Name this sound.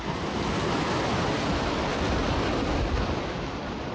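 sea waves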